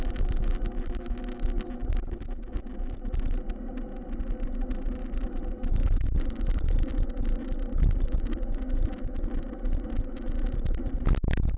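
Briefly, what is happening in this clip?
An engine running steadily, with a loud low rumble.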